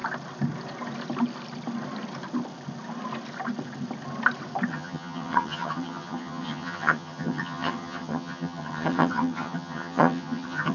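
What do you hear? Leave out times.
A hand paddle dipping and pulling through sea water, with many small irregular splashes and drips and water lapping along a small paddle craft.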